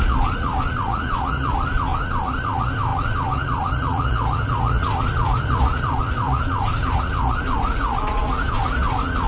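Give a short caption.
Ambulance siren changing modes while driving.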